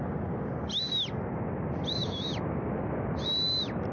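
Three short, high whistles from a person, each ending in a falling slide, over a steady roar from the flood-filled gorge below.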